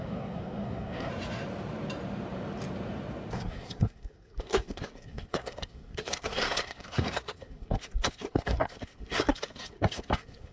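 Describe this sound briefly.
Flat-pack shelving being assembled: a fast, irregular run of knocks, clacks and scrapes as particleboard panels and fittings are handled and fitted together.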